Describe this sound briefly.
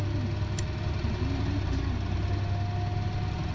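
Running sound of an Isuzu Erga diesel city bus heard from on board: a steady low engine and road rumble as it drives.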